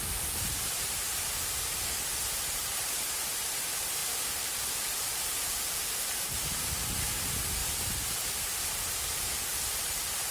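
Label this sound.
fountain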